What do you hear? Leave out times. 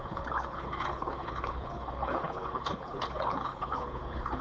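A hooked freshwater drum splashing at the water's surface in irregular splashes.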